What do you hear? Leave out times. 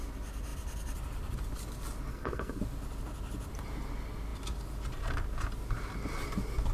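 Coloured pencils scratching lightly back and forth on card while shading.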